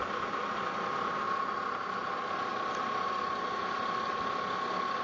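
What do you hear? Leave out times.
Lodge and Shipley metal lathe running steadily under power while a hand-fed tool takes a light cut on a turned metal leveling foot.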